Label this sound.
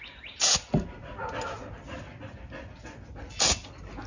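aerosol spray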